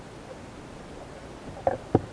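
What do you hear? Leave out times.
Scattered sharp clicks and knocks heard underwater over a faint background hiss: a few single ones.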